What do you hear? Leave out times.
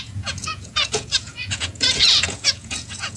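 Small cage birds chirping.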